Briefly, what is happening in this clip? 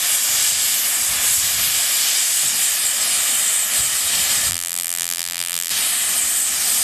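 Double Fairlie steam locomotive Merddin Emrys standing in steam with a loud, steady hiss of escaping steam.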